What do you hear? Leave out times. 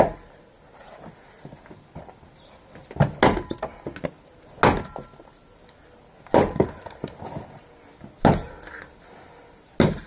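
Axe splitting a log on a chopping block.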